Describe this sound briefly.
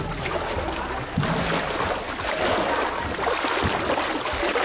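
Water splashing as people jump into and swim in a stepwell's pool, with several sharp splashes among a steady wash of water noise.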